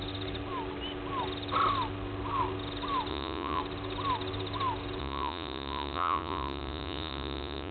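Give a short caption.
Night-time animal calls.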